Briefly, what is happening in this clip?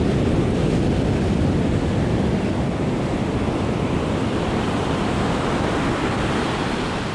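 Pacific surf breaking and washing up a sand beach, surging and ebbing.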